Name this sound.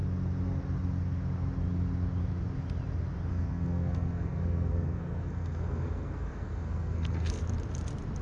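boat motor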